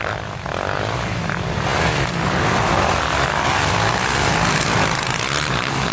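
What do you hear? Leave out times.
Quad bike engines revving hard, their pitch rising and falling as the quads climb through soft sand, with a few brief drops in the sound.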